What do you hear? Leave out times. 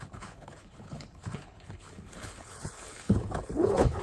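Hands rummaging through a cardboard box of stored items: plastic bags crinkling, papers and objects being shifted, with scattered light knocks.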